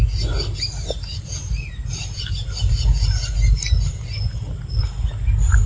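Forest ambience: many short bird chirps and insect calls over a steady low rumble.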